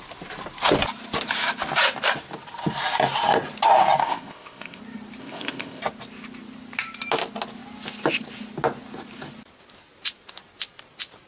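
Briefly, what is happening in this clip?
A steel screwdriver pries and knocks at the hard plastic case of an old Makita stick battery pack, giving a series of sharp clicks, knocks and cracks.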